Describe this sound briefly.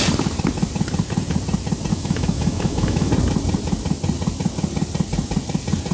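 Chinese diesel heater fuel pump running in priming mode: a fast, even train of soft clicks as it fills the fuel line. The owner hears it getting quieter as the line fills.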